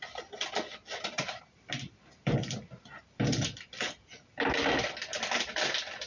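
Scissors snipping open an oxygen absorber packet, then foil Mylar bags and packaging being handled: a run of small clicks and rustles, with louder rustling bursts in the middle and loudest about five seconds in.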